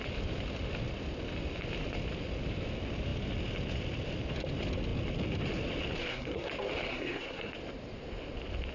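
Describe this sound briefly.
Mountain bike ridden over dirt singletrack, heard from a camera on the bike or rider: tyre rumble and wind buffeting on the microphone, with occasional sharp clicks and rattles from the bike.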